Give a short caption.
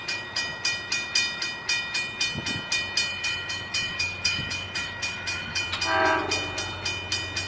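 Grade-crossing warning bells ringing rapidly and steadily as an approaching diesel locomotive sounds its horn in five separate chord blasts.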